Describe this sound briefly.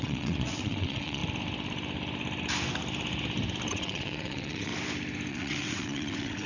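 A small engine runs steadily throughout.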